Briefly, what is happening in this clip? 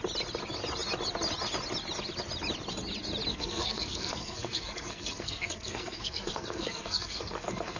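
A brooder full of chicks peeping constantly, many short high chirps overlapping.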